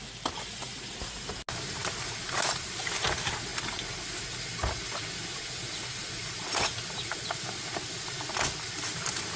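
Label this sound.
wood striking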